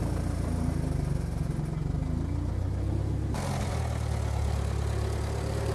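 Towmotor forklift engine running steadily while it lifts and carries a load, with a brief clunk just after the start. The engine note shifts about three seconds in.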